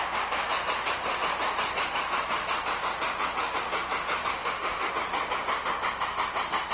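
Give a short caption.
Norfolk & Western 614, a J-class 4-8-4 steam locomotive, working steadily with fast, even exhaust beats over a rushing hiss of steam.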